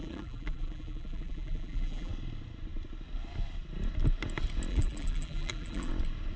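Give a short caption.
250 SX dirt bike engine revving up and down as it is ridden hard over rough ground, with frequent clatter and knocks from the bike.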